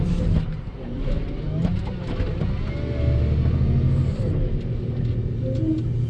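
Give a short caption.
Volvo L60H wheel loader's diesel engine working while pushing snow, heard from inside the cab.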